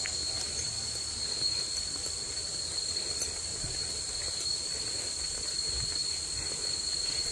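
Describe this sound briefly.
A chorus of insects chirring steadily, with one constant high-pitched tone over a high hiss.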